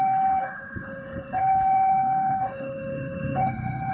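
Railway level-crossing warning alarm sounding a two-tone hi-lo signal, switching between a higher and a lower tone about once a second. Motorbike engines run underneath, growing louder near the end.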